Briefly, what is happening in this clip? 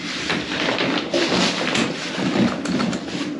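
Folding camping cot being unfolded and set up: repeated clicks and knocks of its metal frame and joints.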